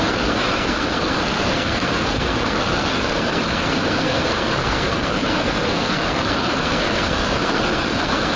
種瓜坑溪, 埔里鎮成功里, Taiwan - Brook
Brook, Standing streams
Puli Township, Nantou County, Taiwan, 19 April 2016, 14:32